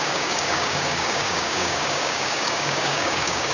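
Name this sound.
rain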